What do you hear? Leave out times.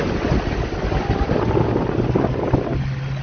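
A car driving along a road: wind noise on the microphone over road rumble.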